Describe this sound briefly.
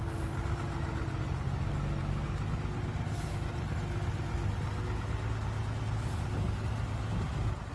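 Heavy diesel engine of earthmoving machinery running steadily, a low rumble with a few faint clicks.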